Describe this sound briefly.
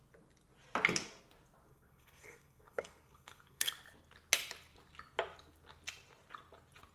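Eating sounds: chewing of black bean noodles and mussels, broken by scattered sharp clicks and clatters as wooden chopsticks and mussel shells knock against the pan.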